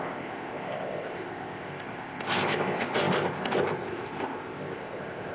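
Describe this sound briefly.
Mini excavator's diesel engine running steadily under hydraulic load while its bucket digs and stirs soil in a planting hole.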